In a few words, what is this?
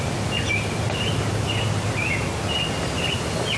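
bird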